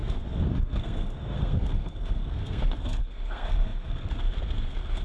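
Wind buffeting the microphone of a camera on a mountain bike rolling down a dirt trail, a steady low rumble with tyres crunching over dirt and the bike rattling in many small clicks and knocks.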